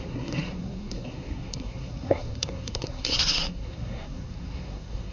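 Scattered clicks and knocks of spinning rod and reel handling while a hooked fish is being played, with a sharp knock about two seconds in and a short burst of hissing noise about a second later.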